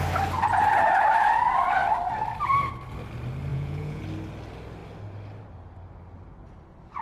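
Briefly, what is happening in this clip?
Muscle car engine running and revving while its tyres skid, with about five separate long tyre squeals, some cutting off abruptly.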